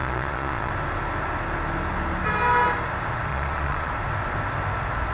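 Steady background hum of road traffic, with one short horn toot, a single held note, about two seconds in.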